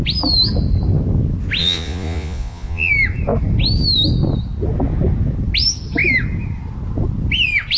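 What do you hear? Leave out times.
A shepherd whistling commands to a working sheepdog.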